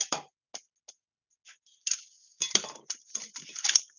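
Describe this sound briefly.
Rummaging and handling noise: irregular clicks, rustles and light clinks of small objects being moved.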